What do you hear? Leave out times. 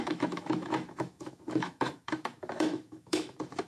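Screwdriver working screws out of a plastic Sinbo electric kettle: a dense run of small clicks and scrapes.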